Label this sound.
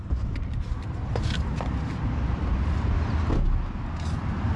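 road traffic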